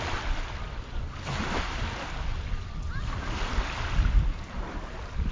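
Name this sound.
waves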